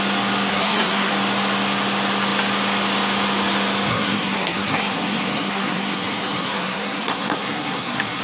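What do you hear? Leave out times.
Steady machine hum with a strong low tone over an even hiss, with a few sharp clicks from a screwdriver prying plastic push-pin clips out of a car's plastic radiator-support cover.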